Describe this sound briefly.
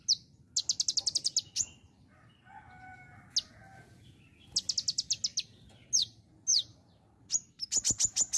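Purple-throated sunbird (kolibri ninja) singing in sharp, very high chips and fast rattling trills, in several bursts, mimicking bar-winged prinia (ciblek) calls.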